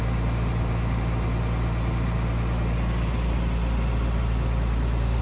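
Large engine idling steadily, a deep, even hum that does not change.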